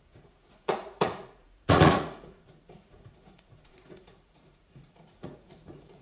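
Clicks and knocks from the cover of an American Rotary ADX phase converter control panel being handled and its screws started by hand: two sharp clicks about a second in, a louder knock a moment later, then faint small ticks.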